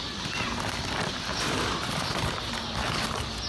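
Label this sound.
paper bag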